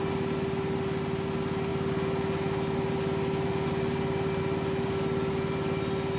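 Bucket milking machine with a 1 HP motor-driven vacuum pump running steadily: an unbroken hum with a fast, even pulsing underneath, while the cluster milks the cow.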